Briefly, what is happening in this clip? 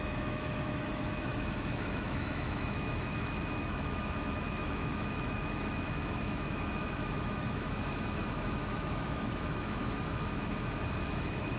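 Helicopter in steady flight heard from on board: a constant loud rumble of engine and rotor, with several high held tones running over it unchanged.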